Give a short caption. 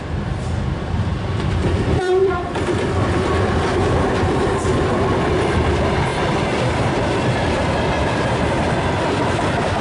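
A 2TE10M twin-section diesel-electric locomotive.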